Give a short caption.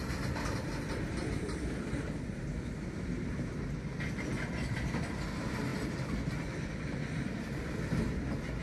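Tank cars of a freight train rolling past: a steady rumble of steel wheels running on the rails.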